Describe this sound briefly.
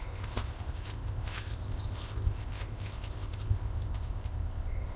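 Baby macaques moving about on a rock and in dry leaf litter: a few light rustles and short clicks over a steady low outdoor rumble.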